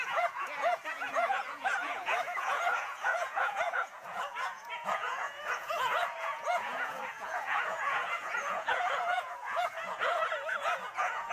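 A pack of hunting dogs yelping and whining nonstop, many short high calls overlapping, excited by a wild boar hunt.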